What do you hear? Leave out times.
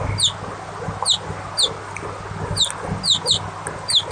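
A baby chick peeping over and over.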